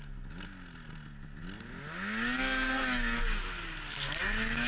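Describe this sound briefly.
Polaris Pro-RMK 800 snowmobile's two-stroke twin engine being ridden.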